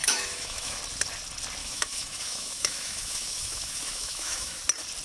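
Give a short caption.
Oysters in a spiced onion-tomato gravy sizzling in a pan over an open fire, nearly done, while a utensil stirs and clicks against the pan.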